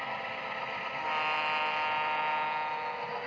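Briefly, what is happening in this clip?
Model Great Northern F-unit diesel locomotives' onboard sound playing.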